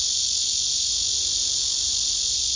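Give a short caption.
Male cicada singing.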